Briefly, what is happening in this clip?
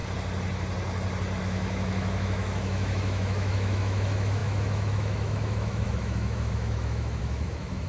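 A pickup truck's engine running as it drives through deep floodwater, over a steady rush of water.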